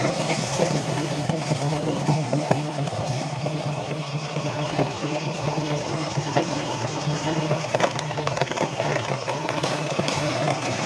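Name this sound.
meat grinder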